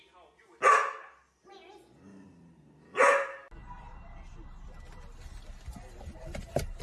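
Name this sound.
dog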